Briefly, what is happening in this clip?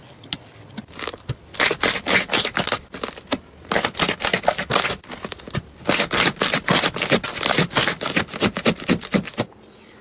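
Slime being squeezed, kneaded and stretched by hand, giving dense runs of wet clicks and crackles, with quieter squishing stretches between.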